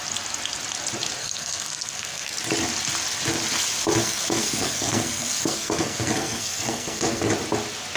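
Onions, green chillies and ground spices sizzling in hot oil in a pan. From about two and a half seconds in, a spoon repeatedly scrapes and knocks against the pan as the mixture is stirred.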